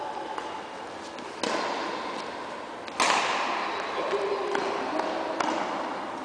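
Badminton rackets striking a shuttlecock in a rally: sharp cracks that ring on in a large hall. Two loud hits, about one and a half and two and a half seconds in, the second the loudest, with fainter taps before and after.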